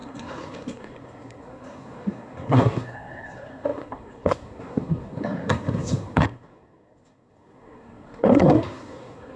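A few irregular knocks and thumps, the loudest about two and a half seconds in and again near the end, with a short stretch of dead silence between them.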